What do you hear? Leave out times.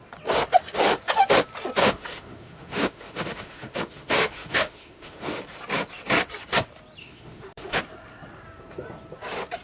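A large broad-bladed knife slicing a peeled bamboo shoot into thin shavings.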